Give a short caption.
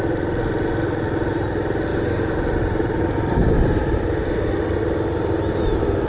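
Honda CG 160 Fan motorcycle's single-cylinder four-stroke engine running as it is ridden through tight turns, heard from the rider's seat.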